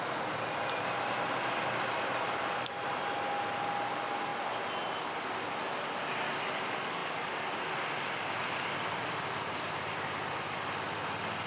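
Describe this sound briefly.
Steady rumble of a TGV trainset rolling slowly through the cutting, mixed with road traffic.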